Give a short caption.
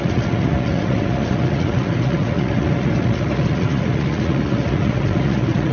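Steady cabin noise inside a Boeing 787-9 during the climb after takeoff: a constant low rumble of airflow and the GEnx-1B turbofan engines, with a few faint steady hum tones over it.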